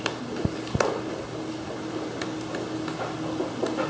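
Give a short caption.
A child clapping his hands: about six sharp claps at uneven spacing.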